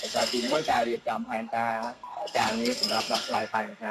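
Speech: a voice narrating a news report in Khmer.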